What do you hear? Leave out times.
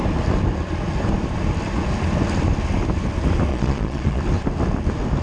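Wind buffeting a camera microphone at riding speed on a road bike: a loud, steady rushing roar with no letup.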